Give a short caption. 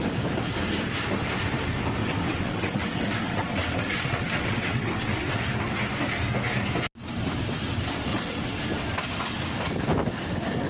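Passenger train coach in motion, heard from an open doorway: a steady rumble and clatter of wheels running over the track.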